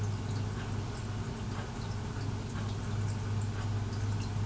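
Aquarium filter running: a steady low hum with faint trickling water.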